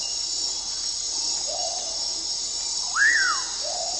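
Night-time forest ambience: a steady high insect chorus, with a few short animal calls over it, the loudest a single call that rises and falls in pitch a little after three seconds in.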